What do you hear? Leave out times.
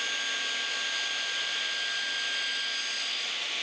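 Bäuerle cast-iron table saw running with its blade spinning free, not cutting: a steady whir and hiss.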